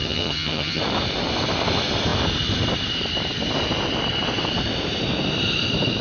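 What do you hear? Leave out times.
F-15 Eagle's twin turbofan jet engines running at low power while the fighter taxis, a steady rush of jet noise with a high, constant whine.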